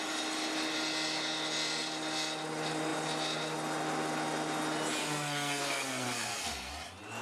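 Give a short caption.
Harbor Freight 4-inch Mighty-Mite table saw's small motor and diamond blade cutting a 1/16-inch FR4 circuit board.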